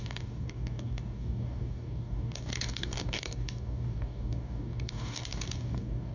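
Plastic soft-bait package crinkling as it is handled and turned over in the hand: two spells of crackling, about three seconds in and again about five seconds in, with a few light ticks between.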